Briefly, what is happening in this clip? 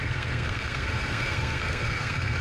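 Freefall wind rushing over a helmet-mounted camera's microphone: a loud, steady rush with a heavy low rumble and a faint whistle that comes and goes.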